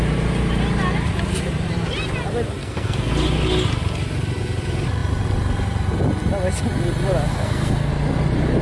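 A motor vehicle's engine running steadily under way, a low hum, with faint voices in the background now and then.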